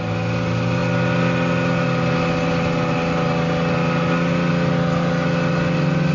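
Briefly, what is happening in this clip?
Snowmobile engine running at a steady pace while riding along a snowy trail, heard from the rider's seat.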